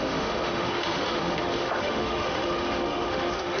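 Steady noise of a Hyundai i20 creeping along at low speed, heard from inside its cabin.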